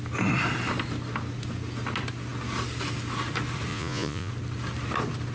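Hands working a carburetor and its hoses loose inside an ATV's frame: a scrape about half a second in, then scattered small clicks and knocks of parts and hoses being handled, over a steady low hum.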